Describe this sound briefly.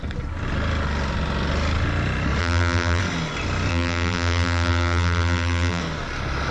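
A vehicle running: a steady noisy rumble with a low engine hum that shifts up and down in pitch.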